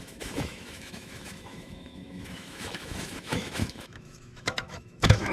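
Scattered light clicks and knocks of hands working with parts and tools, with a quick run of sharp clicks about four to five seconds in. A few brief murmured vocal sounds come between them.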